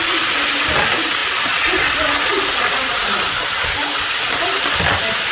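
Hot oil sizzling steadily in a metal pot of fried crab pieces, with a few sharp clicks of a metal slotted spoon knocking against the pot as the crab is scooped out.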